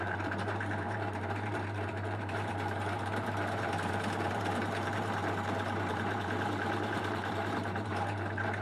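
Einhell SB 401 bench drill press motor running with a steady hum at its slowest speed while holes in a 3D-printed PLA part are drilled out.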